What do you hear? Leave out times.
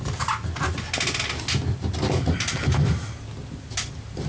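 Scattered clicks and a short crackling stretch as a recessed light's small plastic junction box and wiring are handled and pushed up through the ceiling hole.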